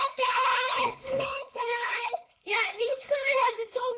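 A child singing a wordless tune in high, held notes, with a brief break about two and a half seconds in.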